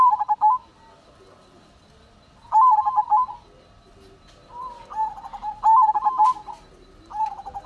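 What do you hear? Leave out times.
Silver zebra dove (perkutut) singing.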